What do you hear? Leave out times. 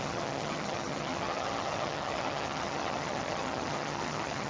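Rushing water of a rocky mountain stream pouring over a small waterfall.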